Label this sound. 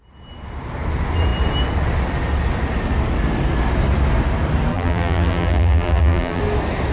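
noise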